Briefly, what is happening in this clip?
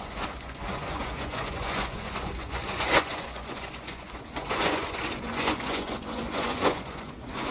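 Clear plastic bag crinkling and rustling as clothes are handled and stuffed into it, in irregular bursts of crackle.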